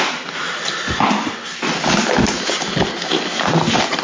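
Cardboard boxes and packaging being handled and opened by hand, giving irregular taps, knocks and scuffs of cardboard.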